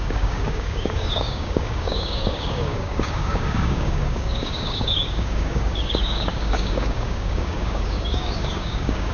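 Small birds chirping in short, scattered calls over a steady low background rumble, with occasional footsteps on a paved path.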